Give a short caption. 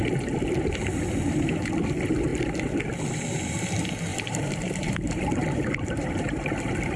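Muffled underwater rumble with bubbling and gurgling, picked up by a diver's camera under water: steady throughout, with no distinct events.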